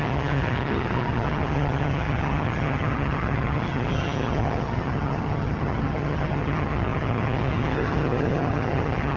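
Kawasaki 1400GTR's inline-four engine idling steadily through an Akrapovic slip-on muffler.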